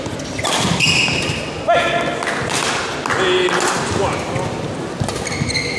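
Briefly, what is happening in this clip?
A badminton rally: sharp cracks of rackets striking the shuttlecock at irregular intervals, mixed with the squeaks of court shoes on the hall floor as the players move and lunge.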